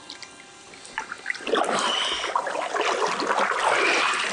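Water splashing and sloshing, starting suddenly about one and a half seconds in, as wading anglers release a large carp in shallow water.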